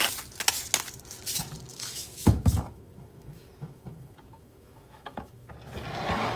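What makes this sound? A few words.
kitchen handling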